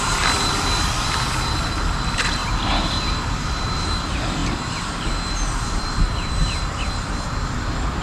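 Distant electric ducted fan of an E-flite Habu 70 mm RC jet in flight: a thin, steady high whine at a constant pitch, over a low rumbling noise. Faint short chirps come in over the second half.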